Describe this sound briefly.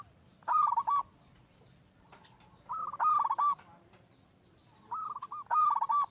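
Zebra dove (perkutut) cooing.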